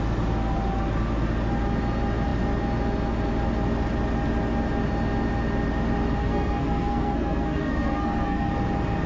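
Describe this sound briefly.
Liebherr LTM1350-6.1 mobile crane's diesel engine running steadily with a whine over it.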